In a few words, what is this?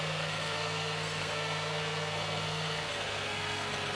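machine hum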